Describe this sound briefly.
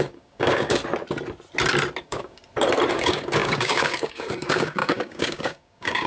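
Loose G1 Transformers toys clattering and rattling against each other and the cardboard box as a hand rummages through them.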